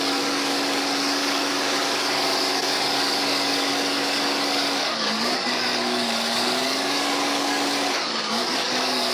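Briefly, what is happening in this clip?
Mercedes-Benz truck's diesel engine revving hard and held at high revs, straining to pull the loaded truck through deep mud.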